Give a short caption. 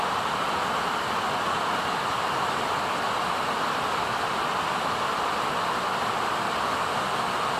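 Steady, even rushing noise with no distinct events or animal calls.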